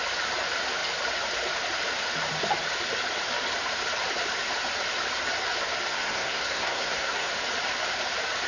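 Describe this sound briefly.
Mountain stream running steadily over a small rocky cascade into a pool: an even rush of water with no change in level.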